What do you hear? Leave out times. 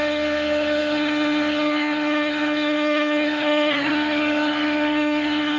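CNC router spindle with its bit cutting grooves into laminated particle board.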